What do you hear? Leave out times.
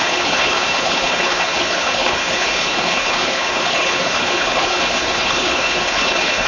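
Hydraulic power unit of a 1,018-ton up-acting hydraulic press running steadily as the press closes: a continuous mechanical drone with several held tones.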